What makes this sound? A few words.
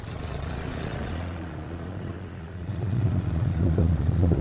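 tractor engine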